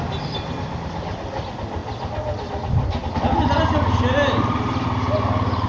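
A motor vehicle engine running steadily close by, a low even drone, with voices and street noise joining in from about halfway through. A brief sharp knock comes right at the start.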